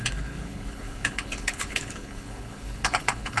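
Typing on a computer keyboard: scattered keystrokes in a few short runs, quickest near the end.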